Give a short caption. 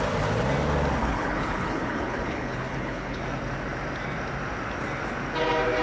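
Approaching train sounding its horn.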